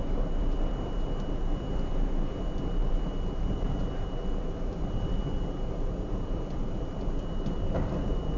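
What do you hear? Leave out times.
R32 subway train running, heard on board: a loud, steady rumble of the car in motion with a thin constant high whine over it. A few sharp knocks cut through.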